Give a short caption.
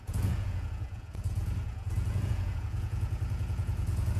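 Motorcycle engine running and revving in a pulsing low rumble, with a few sharp knocks along the way.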